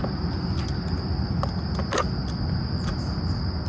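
Outdoor ambience: a steady high-pitched insect drone over a low rumble, with a few scattered clicks, the loudest about two seconds in.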